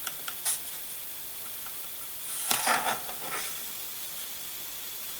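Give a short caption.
Pencil marking on the wooden body of a gusli along a wooden ruler.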